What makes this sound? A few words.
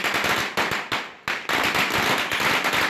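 firecrackers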